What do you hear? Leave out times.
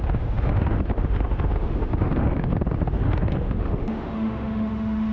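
Wind rushing over the microphone of a camera riding on a moving van, over a deep road rumble.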